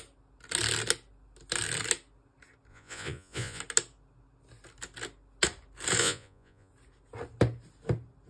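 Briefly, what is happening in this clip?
Typing on a Royal Kludge RK84 mechanical keyboard with brown (tactile) switches: rapid keystroke clacks.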